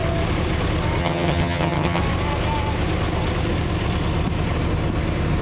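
Heavy diesel engines of road-work machinery running steadily, a loud, even low hum.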